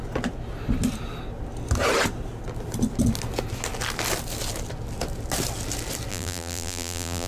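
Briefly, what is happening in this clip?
Plastic shrink-wrap being ripped off a trading-card hobby box and crumpled by hand.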